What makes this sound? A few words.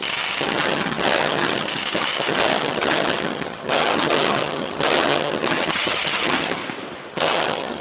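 fireworks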